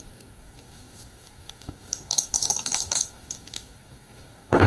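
Dice clattering as they are rolled onto a table: a quick run of small hard clicks lasting about a second. Near the end comes a single loud thump.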